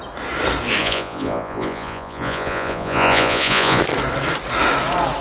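Mostly quiet background, with a brief, faint murmur of a voice about three and a half seconds in.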